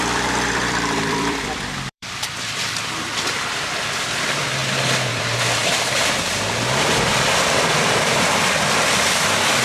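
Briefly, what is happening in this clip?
Off-road 4x4 engines working hard through deep mud ruts, over a constant wash of churned mud and water. First a UAZ off-roader's engine holds fairly steady revs, with its pitch shifting in steps.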